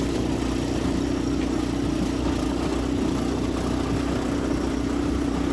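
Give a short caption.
An engine running at a steady, even pitch.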